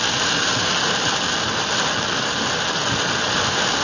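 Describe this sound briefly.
Torrential rain drumming steadily on a car's roof and windshield, heard from inside the car as it drives through the downpour.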